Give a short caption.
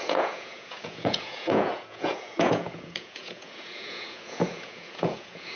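Screwdriver prying worn bushing sleeves out of the ends of a side-by-side's knuckle (bearing carrier): a string of about ten sharp metal clicks and scrapes at irregular spacing.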